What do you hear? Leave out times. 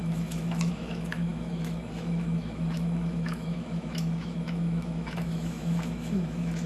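Close-up biting and chewing of a toasted tortilla taco, with small wet mouth clicks scattered at irregular times. A steady low hum runs underneath.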